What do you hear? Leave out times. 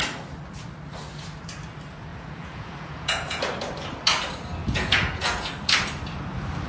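Aluminium folding shelf panels being folded up and stowed against the wall of a box truck's cargo area: a string of irregular metal clanks, knocks and rattles.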